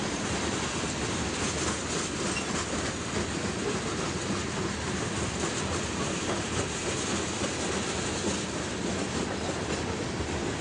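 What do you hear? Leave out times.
A freight train of tank cars and covered hoppers rolling past, with a steady rumble and clatter of wheels on rail.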